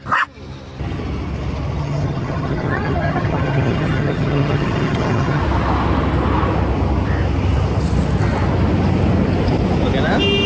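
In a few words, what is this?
dog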